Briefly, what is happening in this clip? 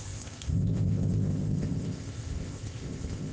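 Thunder rumbling in long rolls over steady rain.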